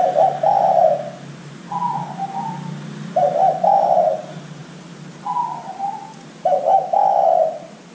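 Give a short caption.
Spotted dove cooing over and over.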